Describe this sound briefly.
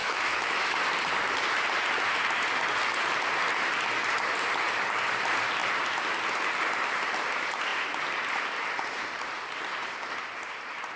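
The ensemble's final chord dies away.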